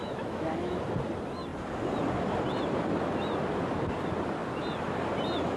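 Steady ocean surf and wind noise, with short, faint, high calls repeating about once a second.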